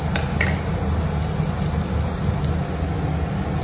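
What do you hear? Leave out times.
Instant noodles and egg frying in a non-stick pan: quiet sizzling over a steady low hum.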